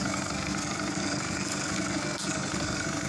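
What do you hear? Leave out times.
Mersey 52 toy steam engine running fast with rapid, even exhaust beats.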